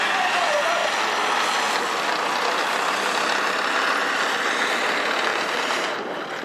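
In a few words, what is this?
armoured bulldozer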